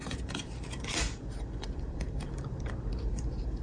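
Pokémon trading cards being handled, with faint ticks as they slide against each other and one sharp click about a second in.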